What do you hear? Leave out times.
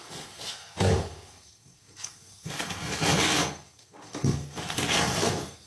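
Irregular scraping and rustling of carpet being pushed and tucked down along the skirting board, in short bursts.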